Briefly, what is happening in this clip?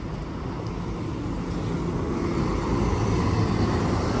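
Double-decker bus driving close past.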